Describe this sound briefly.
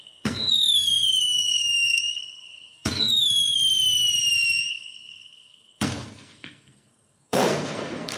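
Black Cat Night Howler fireworks cake firing its shots in quick succession, about fifteen in all.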